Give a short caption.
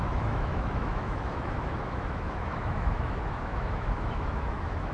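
Wind buffeting an outdoor camera microphone.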